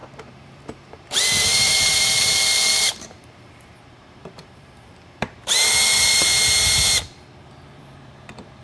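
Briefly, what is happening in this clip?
Makita cordless drill/driver backing out four bolts, one after another.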